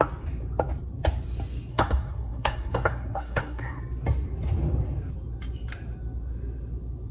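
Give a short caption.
A serving spoon clinking and scraping against a stainless steel mixing bowl as fusilli is tossed with pesto and olive oil.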